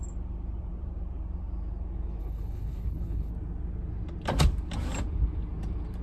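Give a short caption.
Car engine idling, a steady low hum heard inside the cabin, with sharp clicks and taps now and then.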